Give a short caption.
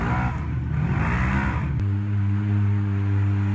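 Side-by-side UTV engine revving as it climbs a muddy trail.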